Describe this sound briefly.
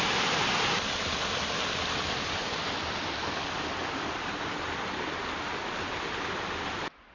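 Mountain creek rushing and splashing over rocks in small cascades.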